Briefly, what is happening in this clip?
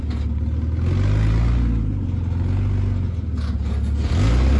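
Jeep Grand Cherokee WJ engine running without a muffler, so it is loud.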